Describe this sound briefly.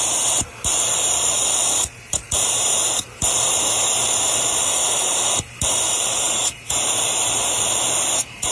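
Air hissing steadily into a vacuum-tested fuel tank through the valve under its vacuum gauge as the vacuum is bled down from about 18 toward 10 inches of mercury. The hiss cuts off sharply for moments about a dozen times.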